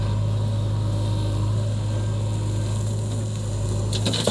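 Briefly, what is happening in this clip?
Diesel engine of a JCB 3DX backhoe loader running steadily at work. Several times there is a rattle and thud as soil and stones drop from the bucket into a steel tractor trolley.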